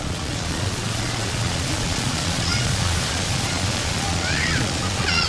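Steady low outdoor rumble with a few brief high chirping calls: one about two seconds in, then two close together near the end, the last with several stacked pitches.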